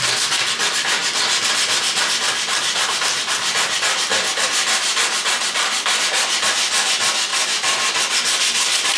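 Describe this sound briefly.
Hand sanding with a sheet of 240-grit sandpaper: continuous rapid back-and-forth scraping strokes over the painted microwave door, scuffing off the old red paint to prepare it for spray paint.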